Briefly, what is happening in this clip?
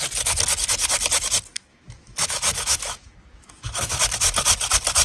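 Fast, rhythmic rasping strokes in several bouts separated by short pauses, the sound of something being scraped, grated or sawn by hand.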